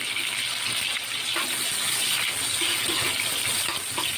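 Sliced onions sizzling in hot cooking oil in a wok, stirred with a metal spatula: a steady hiss with a few small clicks.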